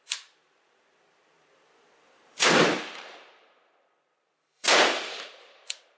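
Arsenal SLR-106UR AK pistol in 5.56 with its Arsenal muzzle brake firing two single shots about two seconds apart, each a loud crack with a ringing tail. A short, sharp click comes before the first shot and another about a second after the second.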